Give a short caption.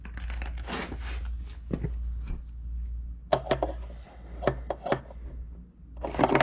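Hand tools and small metal parts being handled and moved about on a concrete floor: irregular clicks, taps and scraping rustles, ending in a short metallic clink that rings briefly.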